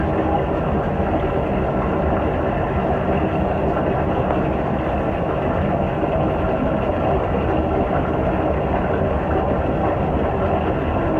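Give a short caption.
Bathtub tap running and water splashing into the tub as wet clothes are wrung out by hand, a steady rush of water.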